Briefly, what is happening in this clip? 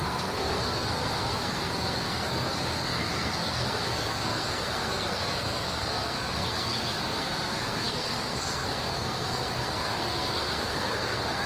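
Outdoor field ambience.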